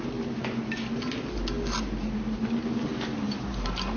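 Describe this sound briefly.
Small metal and glass items being handled: scattered light clinks and taps over a low steady hum, with a deep rumble that comes and goes.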